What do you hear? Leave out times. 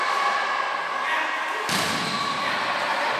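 Indoor volleyball match in an echoing sports hall.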